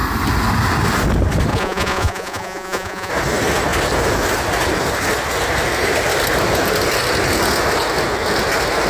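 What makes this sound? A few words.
train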